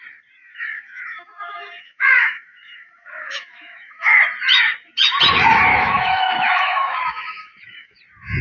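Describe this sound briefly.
Birds calling over and over in short calls.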